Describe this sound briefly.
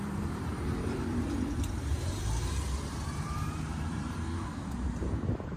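A motor vehicle passing on the road alongside.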